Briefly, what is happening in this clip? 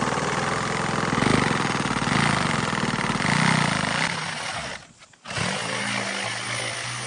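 Reciprocating saw cutting through asphalt shingles and roof decking, running steadily.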